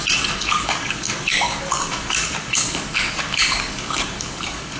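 Biting and chewing on a tough braised octopus: a string of short, wet mouth clicks and smacks about every half second, thinning out toward the end.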